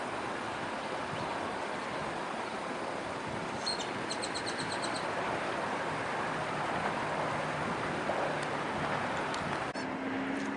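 Steady rushing outdoor noise of traffic and wind around a flooded highway underpass. About three and a half seconds in, a bird gives a quick run of high chirps. About nine and a half seconds in, the sound cuts to a quieter background with a low steady tone.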